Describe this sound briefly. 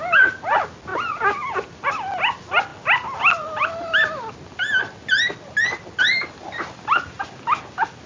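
Cavalier King Charles spaniel puppies play-fighting, making a continuous stream of short high-pitched yips and squeals.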